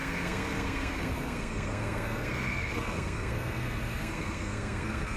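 Four-wheel-drive vehicle's engine running as it drives along a sandy track, its pitch rising and falling with the throttle, under a steady rush of wind noise.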